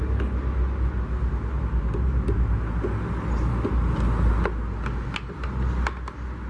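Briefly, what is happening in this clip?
Screwdriver turning screws out of a blender's plastic base: scattered clicks and scrapes of the tool in the screw heads, over a steady low rumble.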